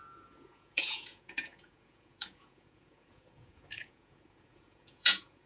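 Metal spoon scraping and tapping inside a stainless-steel mixer-grinder jar as soft boiled tamarind pulp is scooped in: a few short, separate scrapes and clicks, and a duller knock near the end.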